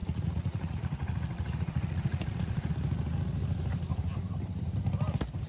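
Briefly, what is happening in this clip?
Several vintage motorcycle engines running together, idling and pulling away as the bikes ride off one after another.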